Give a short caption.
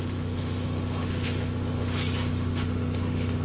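Water sloshing, trickling and dripping in a drilled ice hole as a Weddell seal dives down through it, over a steady low hum.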